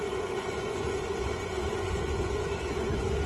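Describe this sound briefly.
A steady engine-like drone with a constant hum, under irregular low rumbling.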